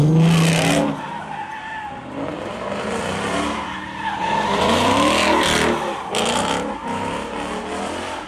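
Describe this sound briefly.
Car engine revving hard in repeated surges while the tires squeal and skid, the car doing donuts or drifts.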